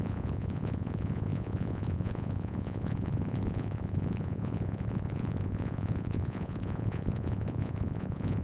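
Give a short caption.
Wind buffeting the microphone over the steady running noise of the Netravati Express passenger train, recorded from the moving train.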